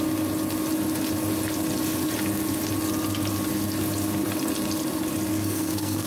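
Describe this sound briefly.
Onions, crushed garlic, bay leaf and dried red chilies sizzling in oil in a steel wok, stirred with a wooden spatula that scrapes and taps the pan now and then. A steady hum runs underneath.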